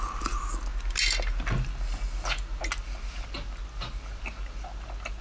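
A person chewing and biting spicy seafood pulled off a bamboo skewer: wet mouth clicks and smacks, with one sharper click about half a second in.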